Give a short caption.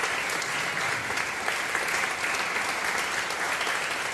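Audience applauding.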